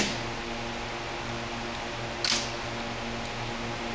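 Metal hand tools clinking: two sharp clinks at the very start and one more about two and a half seconds in, over a steady low hum.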